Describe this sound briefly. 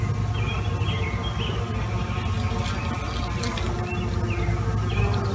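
Honey bees buzzing over the open top bars of a hive: a steady, low colony hum.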